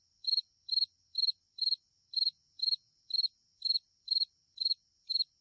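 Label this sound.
cricket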